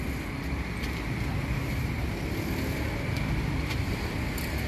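Steady road-traffic noise with a low rumble, and a few faint clicks scattered through it.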